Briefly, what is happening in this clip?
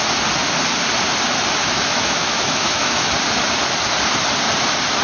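Waterfall pouring down a rock cliff: a steady, even rush of falling water, more hiss than rumble.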